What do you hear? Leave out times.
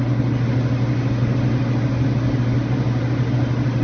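A steady, unchanging low mechanical hum.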